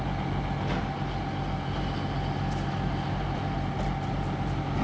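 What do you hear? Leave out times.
A crane truck's Caterpillar 3126B diesel engine running steadily with a steady thin whine, while the hydraulic outriggers are being swung out.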